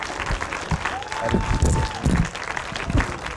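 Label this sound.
applause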